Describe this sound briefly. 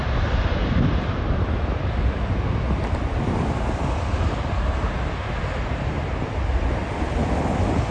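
Jet airliner noise trailing off after a pass, a steady rumbling roar that slowly fades, with wind buffeting the microphone.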